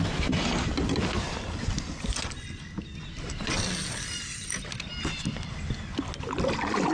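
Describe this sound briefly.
Irregular clicks and knocks of fishing gear being handled aboard a plastic fishing kayak: a rod and reel, and a measuring board moved against the hull.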